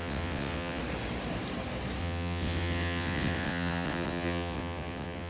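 Road traffic going by, with one vehicle passing and loudest about two to four seconds in.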